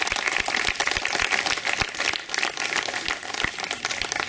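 Crowd applauding, many hands clapping; the clapping thins out near the end.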